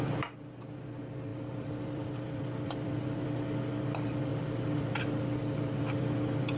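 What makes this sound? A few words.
dishes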